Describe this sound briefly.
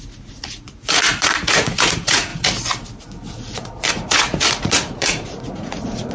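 Tarot deck being shuffled by hand: quick runs of card snaps and taps, in four bursts with short pauses between.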